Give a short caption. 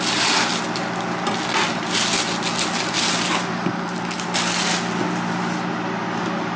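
Thin plastic bag rustling and crinkling as a pepper is taken out of it, in several bursts.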